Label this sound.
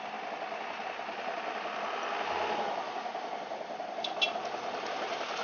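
motorcycle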